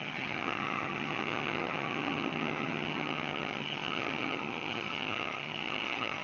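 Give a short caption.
Argo Parahyangan passenger train's stainless-steel coaches rolling past at speed without stopping.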